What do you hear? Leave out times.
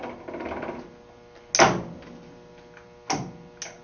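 Lathe headstock gear-change levers being shifted by hand: a dozen or so clicks and clunks of the levers and gears over a faint steady hum.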